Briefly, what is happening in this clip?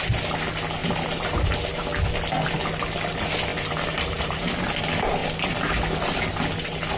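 Thick tomato fish stew simmering in a pot, bubbling and popping in scattered short clicks.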